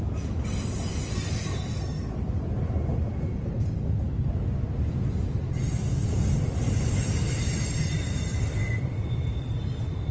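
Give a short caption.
A train rolling past with a steady low rumble, its wheels squealing on and off in high, thin tones.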